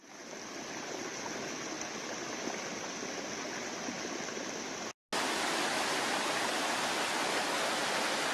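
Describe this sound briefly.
Steady rush of a small waterfall pouring into a rock pool. After two brief dropouts, a louder, brighter rush of water tumbles over a stepped cascade.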